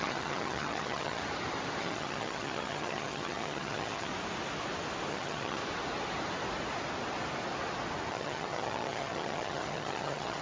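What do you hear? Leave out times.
Floodwater rushing and churning through a flooded station concourse: a steady rushing of water.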